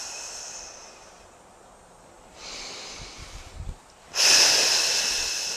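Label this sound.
breathing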